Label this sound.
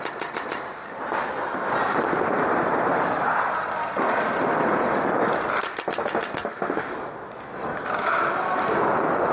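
paintball marker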